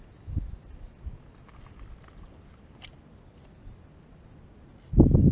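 Insects chirring in a thin, high, on-and-off band over a quiet riverbank. A soft low bump comes about half a second in, and a short, louder low rumble comes near the end.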